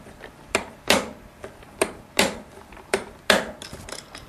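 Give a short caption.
Sharp plastic clicks from the hand-turned crank of a Play-Doh Magic Swirl Ice Cream Shoppe sprinkle maker as it presses Play-Doh out into sprinkles.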